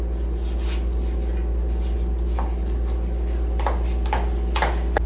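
Steady low hum in a small room, with faint rustling and a few soft clicks from about two and a half seconds in, as of clothing or small things being handled.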